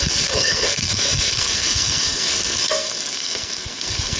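Beef strips and onion sizzling in a metal pot while a metal spoon stirs and scrapes through them, with one sharp click about three seconds in.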